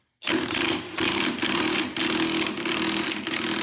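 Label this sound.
impact wrench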